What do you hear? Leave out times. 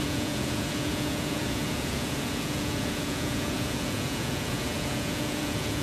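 Automated steel shotblasting and priming line running while processing steel pipe.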